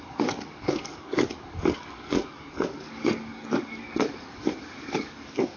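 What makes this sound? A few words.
knocking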